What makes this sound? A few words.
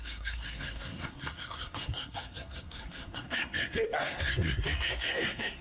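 laughter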